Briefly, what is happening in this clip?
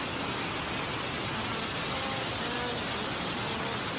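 White-water rapids at the top of a waterfall pouring over rock slabs: a steady, dense rushing noise at an even level, the water's 'kal-kal' gurgle.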